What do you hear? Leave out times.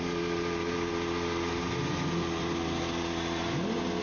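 Lamborghini Veneno's 6.5-litre V12 idling just after being started.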